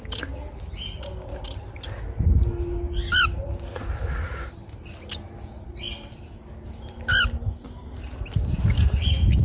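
Cockatiels calling in a cage: scattered short chirps and two brief warbled calls about four seconds apart, with a low thump about two seconds in.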